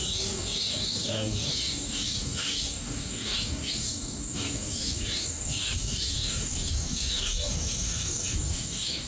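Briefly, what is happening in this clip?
Birds chirping over and over in short, quick high notes, over a steady high-pitched insect buzz.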